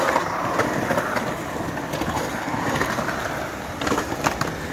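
Skateboard wheels rolling over a concrete skatepark surface, several boards at once, with a few sharp clacks.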